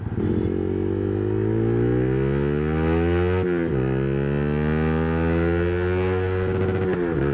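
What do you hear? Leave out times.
Yamaha R15 V3's 155 cc single-cylinder engine, loud through an aftermarket Akrapovic exhaust, accelerating hard under way. The pitch climbs steadily through each gear.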